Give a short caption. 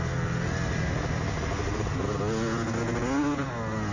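Honda CR250 two-stroke motocross engine revving hard under load, its pitch climbing and dropping again and again as the rider works through the gears.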